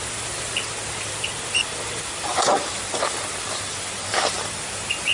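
A few crunching footsteps through dry grass and rock, the loudest about two and a half seconds in, over faint short high chirps every second or so and a low steady hum.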